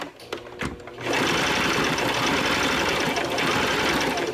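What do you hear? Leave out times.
Brother electric sewing machine stitching through fabric.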